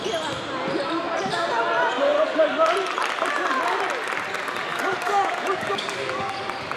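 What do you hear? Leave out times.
Live game sound in a basketball gym: a basketball bouncing on a hardwood court, with short sneaker squeaks and the voices of players and spectators.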